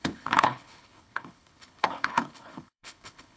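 Hard plastic knocks and clicks, in two short clusters about half a second and about one and a half seconds in with a single click between, as a cabin air filter is pushed down into its plastic housing.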